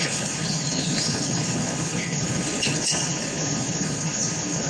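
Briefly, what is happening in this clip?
A steady high insect drone.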